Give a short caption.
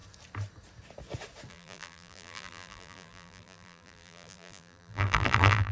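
Scattered clicks, taps and scrapes of kitchen handling: a metal spoon working batter in a ceramic bowl, and breadcrumbs tipped from a plastic tub onto a woven wicker tray.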